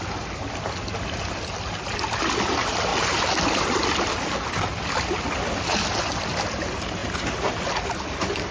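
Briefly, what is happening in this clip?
Sea waves washing against the rocks of a breakwater, rising and falling, with wind buffeting the microphone.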